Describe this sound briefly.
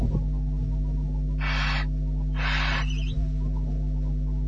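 Barn owlets giving their hissing food-begging calls.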